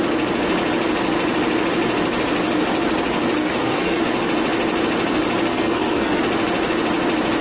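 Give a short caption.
Bell & Howell 122 LR 8mm film projector running steadily: a continuous mechanical whir of motor and film mechanism with a steady low hum.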